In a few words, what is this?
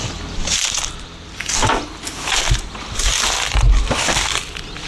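footsteps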